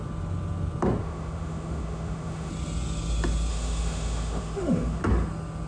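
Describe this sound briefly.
A plastic trim removal tool prying at the puddle light in the bottom edge of a Tesla's door: a few sharp clicks and snaps of plastic on plastic as the tool works at the lens.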